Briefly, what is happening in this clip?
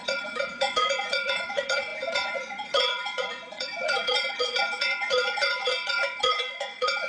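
Cowbells worn by grazing cattle, clanking and ringing without a break as the animals move their heads to graze. Several bells of different pitches ring over one another.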